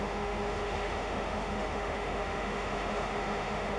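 Diesel-electric locomotive engine running steadily at low speed or idle, an even hum with a few held tones and no horn.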